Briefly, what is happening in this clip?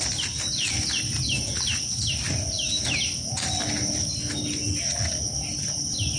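Footsteps crunching on dry fallen bamboo leaves along a dirt path, over a steady high-pitched drone of insects.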